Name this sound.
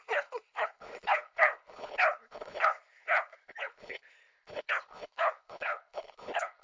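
dog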